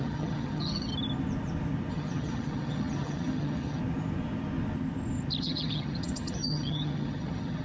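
Birds chirping: a few short, high calls about half a second in, then a quick cluster of chirps around five to six and a half seconds in, over a steady low hum.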